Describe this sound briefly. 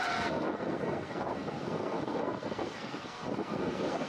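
Airbus A380 on final approach: its four jet engines run with a loud roar and a steady high whine that falls slightly in pitch.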